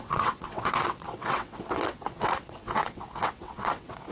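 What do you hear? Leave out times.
Close-miked crunching and chewing of crisp meringue: many sharp crackly bites and chews.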